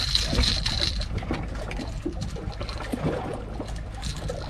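Water lapping and trickling against a small fishing boat, with a few light knocks.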